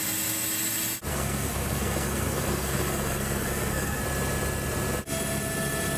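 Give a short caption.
Helicopter heard from inside the cabin.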